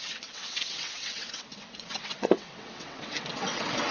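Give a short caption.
Water sloshing and splashing in a stainless steel basin as a wet cloth bundle is worked by hand.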